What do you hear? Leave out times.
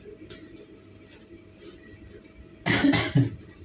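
A woman coughing.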